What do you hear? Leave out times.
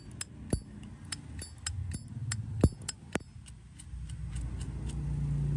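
Zippo lighter's hinged lid flicked open and snapped shut over and over.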